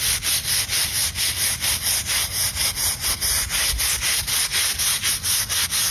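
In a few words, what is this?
scrub brush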